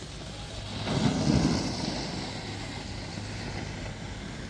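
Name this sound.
snowboard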